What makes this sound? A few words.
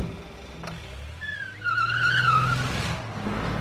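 minivan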